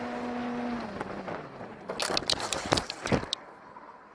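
Vehicle crash: a steady engine note drops away in pitch, then a rapid cluster of sharp impacts and scraping about two seconds in, lasting about a second, before the sound fades.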